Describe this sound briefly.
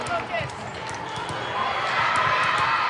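Volleyballs thudding and bouncing on hard court floors in a large, echoing hall, with players' and spectators' voices throughout.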